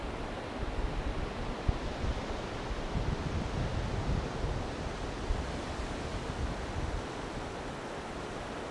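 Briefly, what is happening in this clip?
Sea surf washing continuously up a flat sandy beach.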